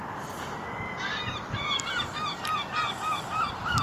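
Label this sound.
gull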